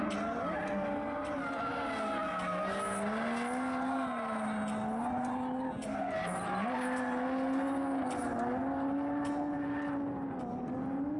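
Drift car's engine held high in the revs, its pitch rising and falling again and again as the throttle is worked, over the hiss and squeal of rear tyres spinning through a smoky drift.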